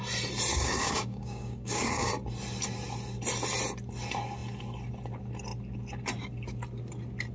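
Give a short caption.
A man slurping and chewing instant cup ramen noodles, in short irregular bursts, over a steady low hum.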